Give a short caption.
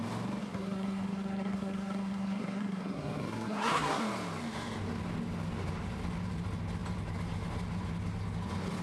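Car engine heard from inside the cabin, pulling away at low speed; the engine note steps up and down a few times.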